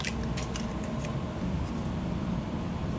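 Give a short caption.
Kitchen sounds: a steady low hum with a few sharp clinks.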